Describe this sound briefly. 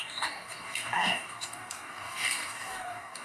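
People peeling and biting into sour fruit: scattered sharp clicks and crunches.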